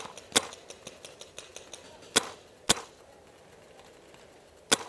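Paintball gunfire: five sharp, loud cracks at irregular intervals, about two close together at the start, two more past the middle and one near the end, with fainter pops from farther off between them.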